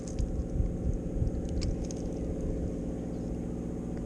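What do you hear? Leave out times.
A car engine idling steadily, with scattered light clicks and rustles of a plastic water bottle and gear being handled.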